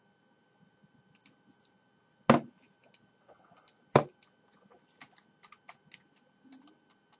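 Typing on a computer keyboard: two louder, sharp clicks about two and a half and four seconds in, then a quick run of light key clicks as an IP address is typed.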